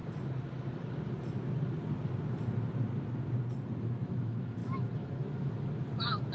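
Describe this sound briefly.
Automatic car wash heard from inside the car.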